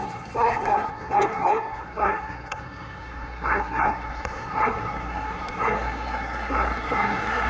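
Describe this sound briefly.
Dogs barking in quick clusters of two to four sharp barks, again and again.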